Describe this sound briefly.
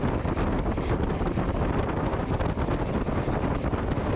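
Wind buffeting the microphone of a camera on a mountain bike in motion. Under it, a steady rumble with a constant fine rattle from the tyres and bike over the trail.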